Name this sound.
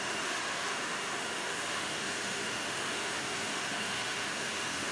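hand dryer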